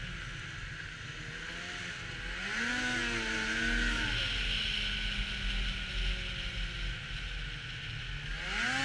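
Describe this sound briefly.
Polaris SKS 700 snowmobile's two-stroke twin engine revving in rising-and-falling swells.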